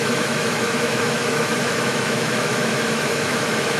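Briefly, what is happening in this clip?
Steady hum of a fiber laser marking machine's cooling fans running between jobs, with no marking under way.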